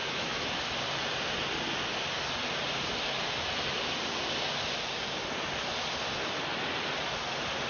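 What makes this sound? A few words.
pressure washer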